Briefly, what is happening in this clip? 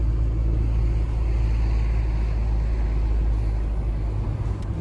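Car engine and road noise heard from inside the cabin while driving, a steady low hum.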